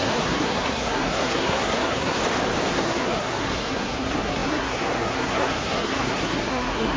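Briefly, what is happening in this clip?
Waves breaking and surf rushing in rough water.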